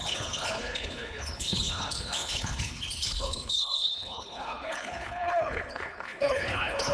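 Live basketball game in a gym: a basketball being dribbled on the hardwood court, with sneakers squeaking on the floor and players calling out to one another.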